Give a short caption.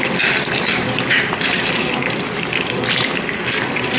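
Pieces of blacknose shark and black margate frying in a pan of oil and butter: a steady sizzle with scattered sharp pops, as lemon juice drips into the hot fat.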